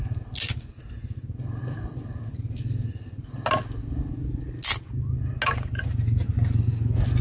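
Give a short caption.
Split dry kindling being handled: a knife scraping along a wooden stick and sticks knocking and clattering together as they are gathered up, with a few sharp wooden knocks.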